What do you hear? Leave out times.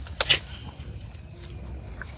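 Insects chirring in a steady, high, pulsing trill over a low background rumble.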